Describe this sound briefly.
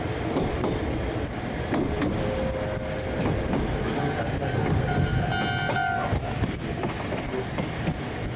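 Electric commuter train running on jointed track, with a steady rumble and repeated wheel clacks over the rail joints.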